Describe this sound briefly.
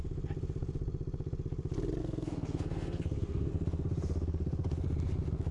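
Dirt bike engine running steadily under the rider while riding over a dirt track, with wind noise on the microphone.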